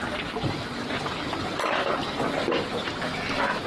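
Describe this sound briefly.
Dishes and utensils clinking and knocking: a few separate clatters.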